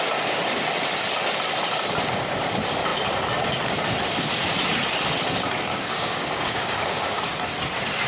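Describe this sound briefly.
LNER A4 Pacific steam locomotive No. 60009 Union of South Africa passing with its train of coaches, the wheels clickety-clacking over the rail joints, loud and continuous.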